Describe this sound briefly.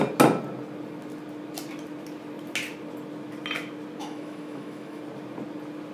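Eggs being knocked against the rim of a glass bowl to crack them: a series of short, sharp taps.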